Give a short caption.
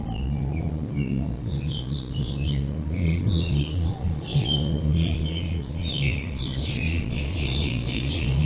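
Small birds chirping in the trees: short high notes throughout.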